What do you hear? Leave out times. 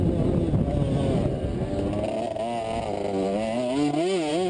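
Yamaha 125cc two-stroke motocross bike engine at full race pace, its pitch climbing in repeated sweeps and falling back as the rider works the throttle and shifts gears, with wind buffeting the helmet-mounted microphone.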